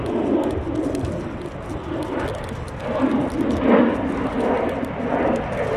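A bird cooing in repeated low calls over the rattling and small knocks of an electric scooter riding along.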